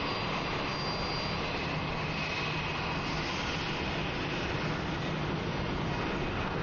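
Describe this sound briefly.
Boeing 737-500's CFM56-3 turbofan engines running as the airliner touches down and rolls out on the runway. It is a steady broad rush with a low hum and a thin high whine.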